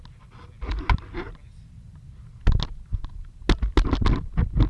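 Wind buffeting the microphone as a low rumble. About halfway through, a rapid run of knocks and bumps starts as the camera is handled and jostled.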